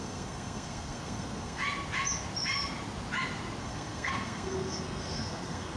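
Eurasian magpie giving five short harsh calls, spaced about half a second to a second apart, between about one and a half and four and a half seconds in.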